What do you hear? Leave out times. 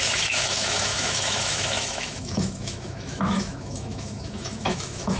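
Chicken breast fillets sizzling in hot oil in a frying pan as they are slid out onto a wooden chopping board.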